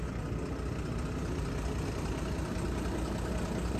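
City bus engine idling close by, a steady low rumble.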